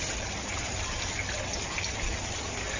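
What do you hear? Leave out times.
Hands scraping and pressing loose, crumbly garden soil around an artichoke seedling.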